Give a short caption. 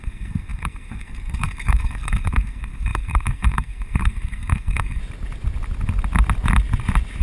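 Mountain bike riding over a rough dirt trail: wind rumbling on the action camera's microphone, with frequent irregular clatters and knocks as the bike rattles over bumps.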